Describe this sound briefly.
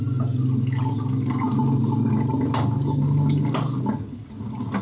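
Water splashing and sloshing in a basin as hands rub and turn over raw long-jawed mackerel to wash them.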